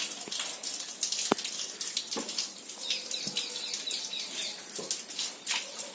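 Water running from a wall tap into a tiled sink while hands are washed under it, splashing. The flow starts suddenly as the tap is opened, with a few small knocks.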